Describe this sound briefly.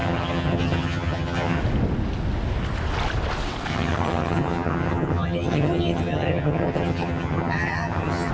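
Sea water sloshing and surf washing around a camera held at the water's surface as a bodyboarder paddles out through whitewater. The sound is a continuous, dense churning that rises and falls with the water.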